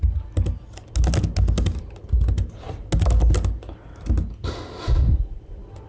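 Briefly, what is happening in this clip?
Typing on a computer keyboard: bursts of keystrokes separated by short pauses.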